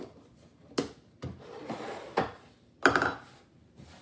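A baking powder container being capped and handled on a wooden countertop: a few light knocks with a rubbing scrape between them, and the loudest knock about three seconds in as the container is set down.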